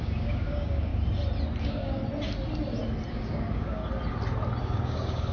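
Doves cooing in short repeated low notes, with a few faint bird chirps over a steady low rumble of outdoor background noise.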